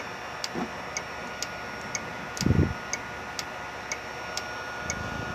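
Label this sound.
flyback transformer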